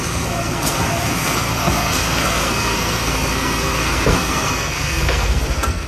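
Engine of a parked light truck idling steadily, with a louder low rumble about four and a half seconds in.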